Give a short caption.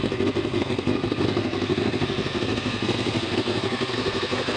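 2001 Kawasaki ZX-6E's inline-four engine idling steadily through a Vance & Hines SS2R 4-into-1 chrome full exhaust system, heard close to the muffler outlet.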